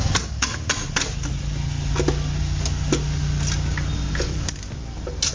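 Scattered metallic clinks and knocks as the CVT cover of a Honda Vario 125 scooter is worked loose by hand and pulled off, over a steady low hum.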